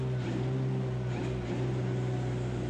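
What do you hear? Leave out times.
Small air-cooled twin-cylinder engine of a ride-on cubicle bedding spreader running steadily while blowing sawdust bedding.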